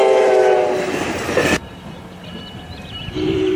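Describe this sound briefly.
Diesel passenger locomotive's multi-note air horn.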